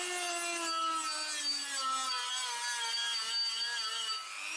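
Handheld electric rotary tool whining as it sands rust spots and fine grooves off the face of a steel brake disc, the rough patches that make the brakes squeal. Its pitch sinks slowly and wavers as the tool is pressed against the disc, then rises briefly near the end.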